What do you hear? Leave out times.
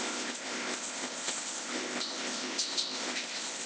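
Steady, loud factory noise from MIG welding of steel mesh fence panels: a continuous hiss that barely changes in level.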